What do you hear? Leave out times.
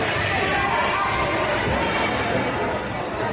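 Indoor volleyball play: sharp hits of the ball off hands and the hardwood gym floor, among players' calls and spectators' voices echoing in the large hall.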